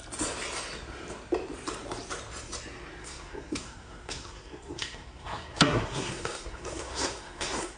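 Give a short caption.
Close-up wet mouth sounds of eating a whole spicy braised octopus by hand: sucking and slurping on the tentacles and chewing, with irregular wet smacks and clicks.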